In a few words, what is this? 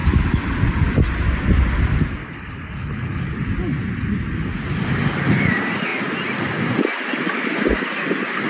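insects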